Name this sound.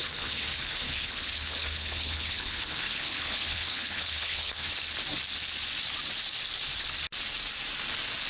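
frying food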